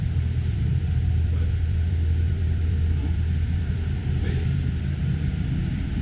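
Car engine running at low speed as the car maneuvers a trailer into a garage, a steady low rumble throughout.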